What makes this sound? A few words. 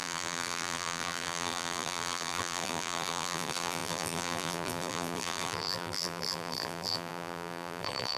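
coffee grinder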